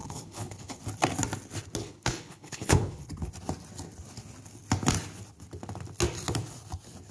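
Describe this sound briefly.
A cardboard shipping box being worked open by hand: a long run of irregular tearing, crinkling and knocking as the flaps and tape give way.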